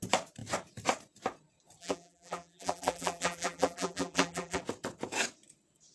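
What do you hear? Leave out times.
Kitchen knife chopping carrot on a wooden cutting board.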